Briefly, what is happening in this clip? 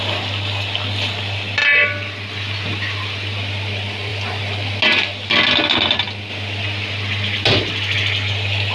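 Onions, spices and grated carrots sizzling in oil in a large metal pot over a steady low hum, while a spoon now and then knocks and scrapes against the pot.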